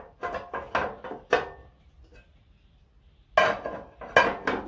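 Glass cookware lid clinking and clattering on the metal pot section of an electric table grill as it is set on and shifted into place: a run of clinks in the first two seconds and another cluster near the end.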